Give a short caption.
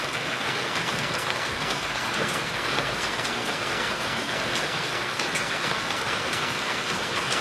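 A steady hiss of noise.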